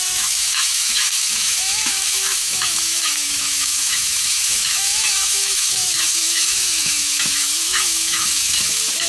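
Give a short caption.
Fried rice sizzling in oil in a nonstick frying pan while it is stirred and tossed, with small scraping clicks against the pan as oyster sauce is worked through the rice.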